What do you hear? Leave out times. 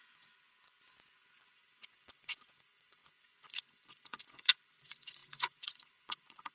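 Scattered small clicks, taps and light rustles of hands handling a laptop LCD panel and tools on a silicone work mat.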